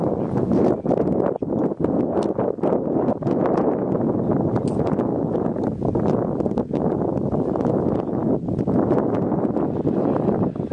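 Wind buffeting the camera microphone, a steady loud rush, with scattered small clicks and knocks throughout.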